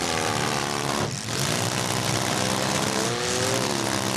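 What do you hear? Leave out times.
Several compact demolition derby cars' engines running and revving at once, their pitches rising and falling over one another as the cars push and ram in the dirt.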